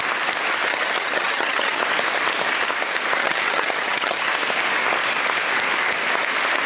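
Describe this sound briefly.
Audience applauding steadily, with the choir on stage clapping along.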